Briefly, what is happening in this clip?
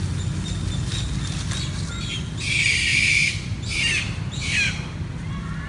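Long-tailed macaques screeching.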